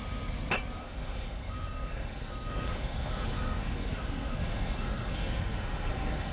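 Reversing alarm on a Liebherr LTM 1500-8.1 mobile crane beeping at one steady pitch, about once every 0.8 seconds, over the low running of the crane's diesel engine as it backs up slowly. A single sharp click, the loudest sound, comes just under a second in.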